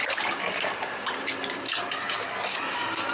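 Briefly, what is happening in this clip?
Irregular wet splashes and sharp clicks of water slopping in a plastic bucket as a cormorant gulps down a large fish.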